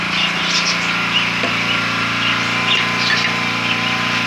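A steady low mechanical hum runs under short, high bird chirps, with two light clicks about a second and a half and three seconds in.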